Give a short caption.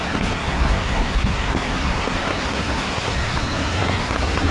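Rain falling steadily, with many small drop impacts close to the microphone.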